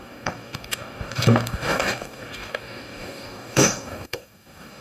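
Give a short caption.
Steel parts of a 5C collet chuck clicking and knocking together as its body is seated back over the ring gear and turned by hand.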